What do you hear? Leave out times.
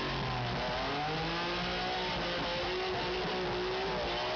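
A drift car's engine held at high revs and swinging up and down in pitch as the car spins donuts, over the rushing screech of its spinning rear tyres.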